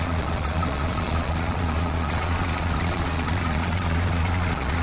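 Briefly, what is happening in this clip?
Sumitomo hydraulic excavator's diesel engine running steadily while its arm digs into soil.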